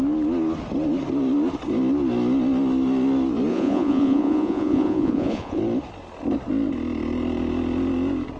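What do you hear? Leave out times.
Off-road dirt bike engine revving hard and unevenly while the bike claws up a steep grassy slope.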